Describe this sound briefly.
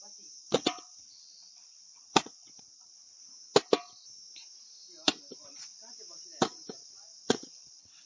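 A steady, high-pitched insect chorus of crickets, broken by about a dozen sharp knocks at uneven intervals. A few of the knocks carry a short ringing tone.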